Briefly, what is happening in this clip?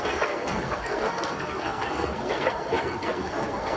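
Close-miked chewing and wet mouth sounds of a person eating a rice meal by hand, with many small smacks and clicks.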